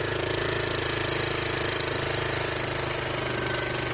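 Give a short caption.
ATV engine running steadily at travelling speed while towing a sled, heard from the sled behind it.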